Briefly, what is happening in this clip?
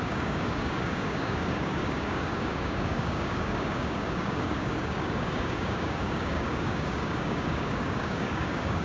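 Steady rushing of a flooded river's water, one even wash of noise with no breaks or changes.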